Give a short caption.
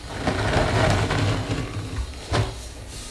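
Dry sponge packed with Comet cleanser powder being squeezed and rubbed by hand, the powder crunching and scraping in uneven strokes.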